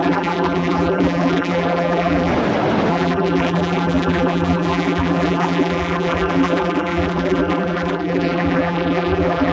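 JF-17 Thunder fighter's single RD-93 afterburning turbofan in a flying display, making loud, steady jet noise without a break.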